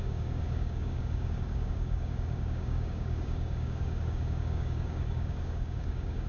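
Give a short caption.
Cessna 172's piston engine and propeller droning steadily inside the cabin, with a deep, even drone that does not change.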